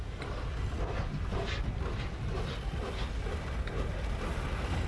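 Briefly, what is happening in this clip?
Peppercorn A1 Pacific steam locomotive 60163 Tornado running slowly tender-first, a steady low rumble.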